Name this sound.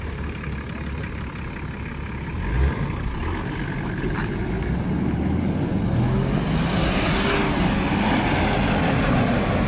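car engine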